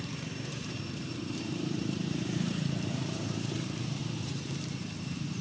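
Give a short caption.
Outdoor background of indistinct voices and passing motor traffic that swells a few times, over a steady high-pitched whine.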